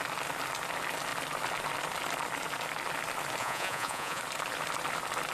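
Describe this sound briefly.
Braising broth bubbling and crackling steadily around pieces of mackerel in a pan.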